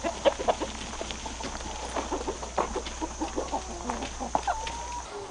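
A flock of chickens clucking: many short, overlapping clucks that thin out near the end.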